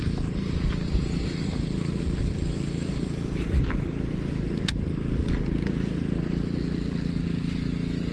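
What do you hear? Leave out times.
Lawn mower engine running steadily as a low drone.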